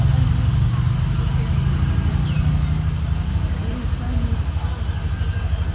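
Rural morning ambience: a steady low rumble, with a few faint bird chirps above it.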